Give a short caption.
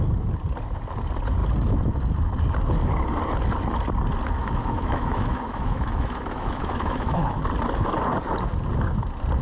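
Mountain bike ridden fast down a dirt trail: a steady rumble of wind buffeting the camera microphone.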